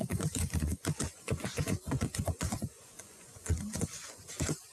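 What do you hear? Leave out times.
Typing on a computer keyboard: a couple of single keystrokes.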